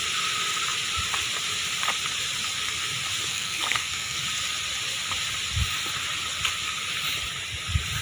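Steady, even outdoor hiss with a faint high tone running through it. A few soft footsteps land on a dirt path between rice paddies.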